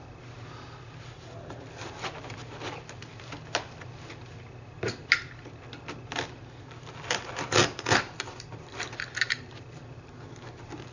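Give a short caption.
Utility knife cutting through carpet, with rustling and scraping as the carpet is handled: scattered clicks and a few longer strokes.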